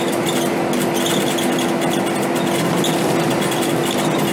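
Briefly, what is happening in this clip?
Interior of a Scania K270 city bus on the move: a steady engine and drivetrain hum with a steady whine over road noise.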